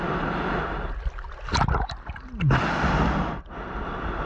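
Water sloshing and gurgling around a camera held at the waterline, with a loud gasping breath with a falling pitch about two and a half seconds in.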